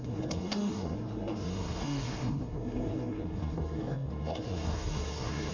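Front-loader garbage truck's engine and hydraulics running under load as the lift arms tip a dumpster over the hopper, with a few light knocks and a sharp knock near the end.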